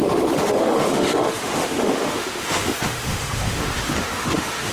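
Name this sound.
wind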